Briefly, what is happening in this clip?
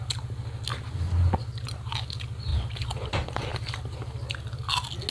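Close-miked chewing and crunching of a mouthful of lotek, a Javanese vegetable salad with peanut sauce.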